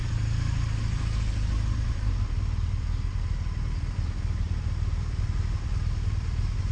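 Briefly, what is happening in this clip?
A BMW touring motorcycle's engine running steadily at low revs while the bike is ridden slowly, heard from the rider's seat as a constant low drone.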